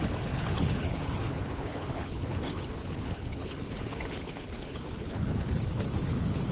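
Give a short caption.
Steady wind buffeting the microphone of a camera moving with a mountain-bike rider, a loud low rumble throughout.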